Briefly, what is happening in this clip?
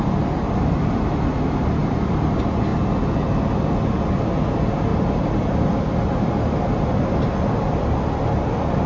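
Steady in-flight cabin noise of a Boeing 777-300ER, an even low rumble of engines and airflow that does not change.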